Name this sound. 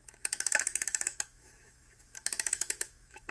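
clicking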